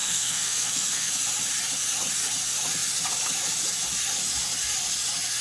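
Steady high hiss of background noise with a few faint clicks.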